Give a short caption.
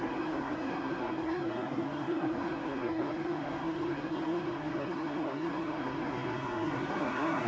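Steady street and traffic noise with a constant low hum.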